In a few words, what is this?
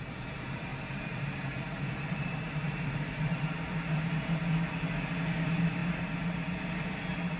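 helicopter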